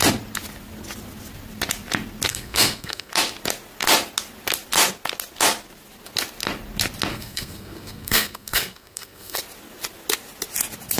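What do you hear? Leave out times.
Kinder Joy egg's plastic foil wrapper being crinkled and peeled off by hand.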